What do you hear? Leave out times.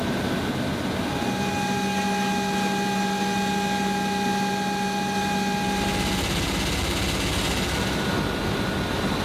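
Steady drone of a V-22 Osprey tiltrotor heard from inside the troop cabin in flight: loud rotor and engine noise over a constant low hum.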